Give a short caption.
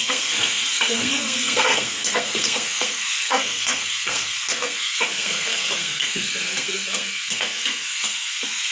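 Chopped vegetables sizzling as they stir-fry in hot oil in a metal kadhai, with a spatula clicking and scraping against the pan.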